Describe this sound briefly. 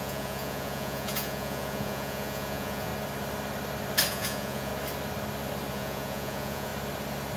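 Thomas 243HD turbocharged skid steer engine idling steadily, with scattered sharp metallic clinks and clanks of a chain being handled against the steel bucket.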